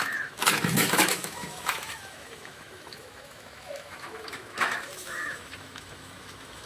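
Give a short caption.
Oil sizzling steadily as vadas deep-fry in a wide pan.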